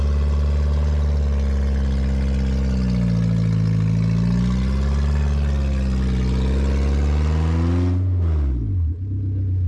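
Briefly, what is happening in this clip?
Off-road 4x4 engine revving under load as a vehicle bogged in mud is pulled out on a recovery line.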